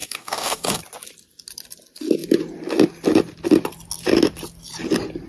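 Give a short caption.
Person chewing mouthfuls of soft freezer frost and humidifier frost: irregular crisp crunches in clusters, with a couple of short pauses.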